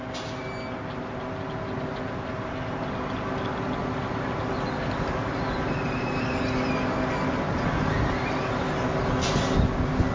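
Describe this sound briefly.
Droning hum of the ship FLORENCE SPIRIT's engines, several steady tones over a rumble, growing steadily louder as the ship approaches and passes under the bridge.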